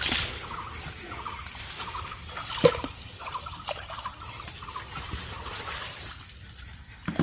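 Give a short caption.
Shallow muddy water splashing and sloshing as a person wades through it and grabs for fish by hand, with scattered sharp splashes.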